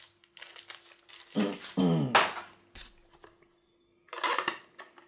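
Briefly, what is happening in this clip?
Clinking and rattling as an aluminium pistol outer barrel and its packaging are handled, in a few short separate bursts.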